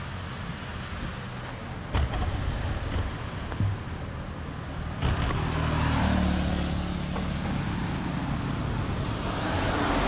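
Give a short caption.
Road traffic: motor vehicles passing close by over a constant road noise, their engine hum swelling and fading.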